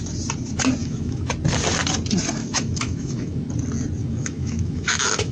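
Plastic toiletry packaging and bottles being handled: scattered light clicks and taps, with a short rustle near the end.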